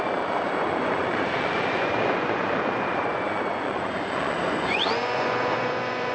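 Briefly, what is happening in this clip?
Airflow rushing over the onboard camera of a Sky Surfer RC glider in flight with its electric motor throttled back.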